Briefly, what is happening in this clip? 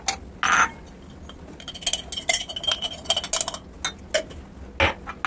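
Glass jars and a cut-glass bowl clinking and knocking against each other and the countertop as they are picked up and set down.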